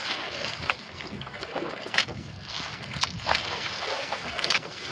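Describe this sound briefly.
Wind buffeting the microphone.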